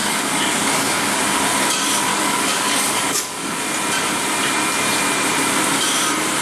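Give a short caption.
Machinery of a juice bottle-filling line running, a steady clatter full of small knocks and clinks.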